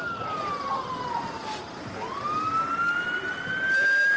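Emergency vehicle siren wailing, its pitch slowly rising and falling twice, over steady background noise.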